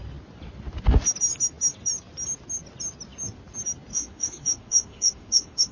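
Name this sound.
nestlings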